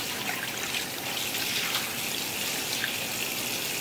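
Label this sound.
water tap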